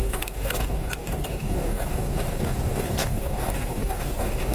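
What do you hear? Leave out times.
A car driving over a rough grass and dirt track, heard from inside the cabin: a steady low engine and tyre rumble with frequent knocks and rattles from the bumpy ground.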